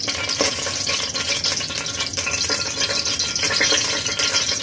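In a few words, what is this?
frying oil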